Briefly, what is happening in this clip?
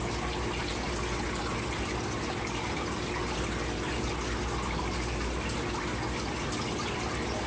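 Steady kitchen background noise.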